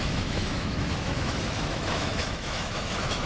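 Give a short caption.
Double-stack intermodal freight train's loaded well cars rolling past, a steady rumble with wheels clacking over rail joints.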